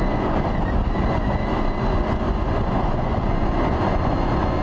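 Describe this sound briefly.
Cross-country rally car's engine running hard at speed over a constant wash of road noise.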